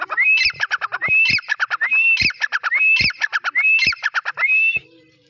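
Grey francolin (teetar) calling loudly: a rising whistled note followed by a quick rattling run of notes, repeated about six times at a steady pace, stopping about five seconds in.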